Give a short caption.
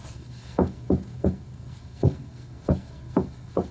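Knocking on the rebuilt rear fender of a 1987 Toyota pickup, whose bodywork is patched with Bondo.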